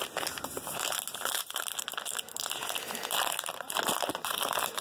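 Trading-card pack wrapper crinkling irregularly as the pack is pulled from the box and handled, with its loudest crackle about three and a half seconds in.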